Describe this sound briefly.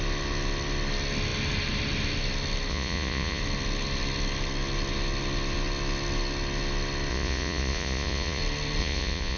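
Single-cylinder four-stroke 125cc pit-bike engine in a 1981 Honda ATC70 mini three-wheeler, running at a steady cruising speed, with wind buffeting the microphone.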